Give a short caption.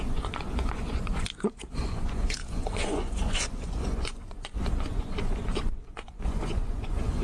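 Close-miked mouth sounds of a person chewing and biting into a plain fried ring donut: a dense run of small clicks, with brief pauses between mouthfuls.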